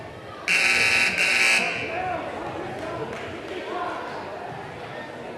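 Gymnasium scoreboard buzzer sounding once for about a second, harsh and loud, over the steady murmur of voices in the gym.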